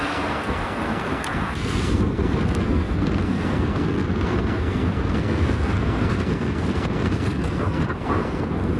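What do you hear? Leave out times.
Road traffic and wind noise.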